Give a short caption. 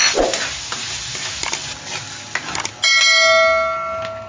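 Chopped garlic sizzling in oil in a wok, with a spatula scraping and clicking against the metal as it is stirred.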